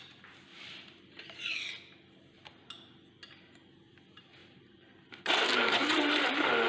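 A Moulinex hand-held stick blender is switched on about two-thirds of the way in and runs steadily as it purees peeled orange and mandarin with water in a plastic jug. Before that there are only a few light knocks of handling.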